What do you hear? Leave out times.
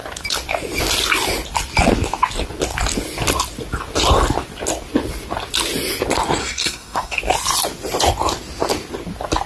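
Close-miked biting and chewing of crunchy chicken, with irregular sharp crunches throughout.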